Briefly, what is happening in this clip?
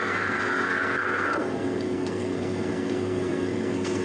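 Simonelli commercial espresso machine running its pump while pulling a double shot, a steady hum.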